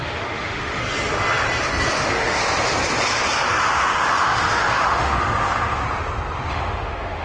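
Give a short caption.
Airbus A340-600's four Rolls-Royce Trent 500 turbofans at takeoff power during the takeoff roll. A thin whine in the jet noise falls slowly in pitch as the airliner passes.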